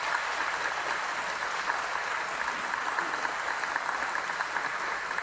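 Congregation applauding in a large church hall: a long, steady round of clapping from many people that slowly dies down toward the end.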